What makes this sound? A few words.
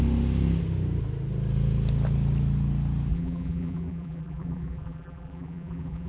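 engine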